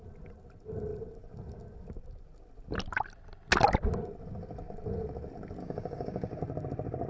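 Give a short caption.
Water heard through an underwater camera housing: muffled sloshing and gurgling, with a few sharp knocks.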